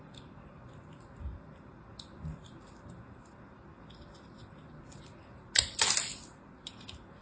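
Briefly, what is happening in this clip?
A small knife blade cutting and prying into a crumbly ball of dried, pressed soap, giving a scatter of soft crackles and scrapes with a few louder crunches.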